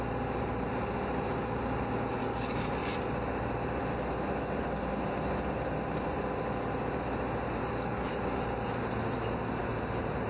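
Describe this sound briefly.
Fire engine driving at speed, heard from inside the cab: a steady engine and road noise.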